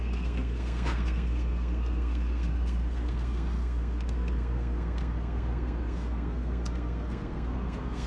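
Steady low rumble with scattered light paper flicks and rustles of banknotes being counted by hand.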